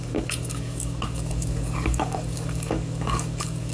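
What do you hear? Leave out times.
Close-miked chewing and biting of bar chalk: many short, sharp crunches over a steady low hum.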